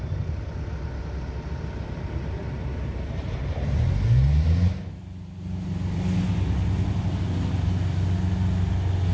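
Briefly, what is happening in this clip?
A motor vehicle engine runs with a steady low hum amid street noise.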